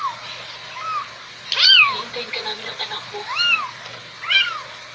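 Young kittens mewing: a string of about five short, high, thin cries that rise and fall in pitch, roughly one a second, some faint.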